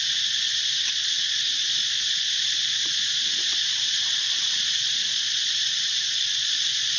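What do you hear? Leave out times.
Chorus of insects making a steady, high-pitched drone that does not break.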